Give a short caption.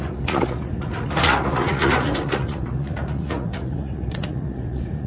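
Liquid smoke being poured from a bottle into a disposable aluminium foil pan, with many short splashes and drips onto the foil.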